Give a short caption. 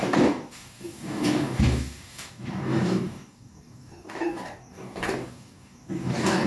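Kitchen handling sounds: a run of knocks and bumps from containers and cupboard doors being moved.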